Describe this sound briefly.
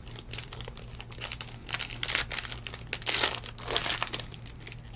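Plastic trading-card wrapping being torn and crinkled by hand, in irregular bursts.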